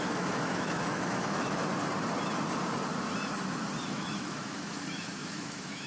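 Outdoor ambience: a distant engine drone that slowly fades, with short high chirps repeating at an even pace.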